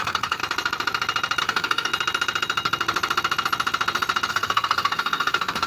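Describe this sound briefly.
GAYK post-ramming machine driving a steel crash-barrier post into the ground. Its engine is running.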